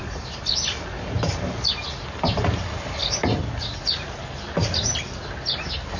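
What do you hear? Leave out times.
Wooden spatula stirring chopped leafy greens in a non-stick pot, knocking against the pot a few times. Small birds chirp repeatedly in the background.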